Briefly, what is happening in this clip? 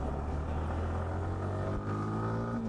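Yamaha R15M's 155 cc single-cylinder engine running under way, heard from the rider's seat, its pitch rising and dropping with throttle and gear changes as the bike picks up to highway speed.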